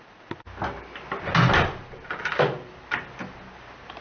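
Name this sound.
door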